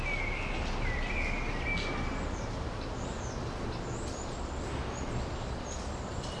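Outdoor town ambience: a steady low rumble with small birds chirping. A short warbled call comes in the first couple of seconds, and thin high chirps follow around the middle.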